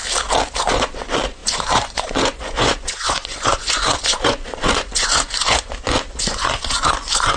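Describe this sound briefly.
Crushed ice being bitten and crunched between the teeth, heard close up, a dense run of crackling crunches, with a metal spoon scraping and scooping through the ice in a plastic tub.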